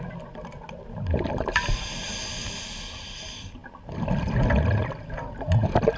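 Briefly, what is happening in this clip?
Scuba diver breathing through a regulator underwater.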